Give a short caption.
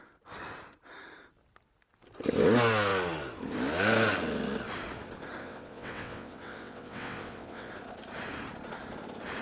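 Rider breathing hard.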